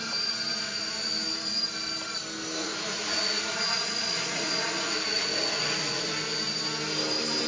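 Hexacopter with six Avroto 770kv brushless motors and 11x5 propellers hovering: a steady propeller hum made of several tones that drift slightly in pitch, with a high motor whine over it.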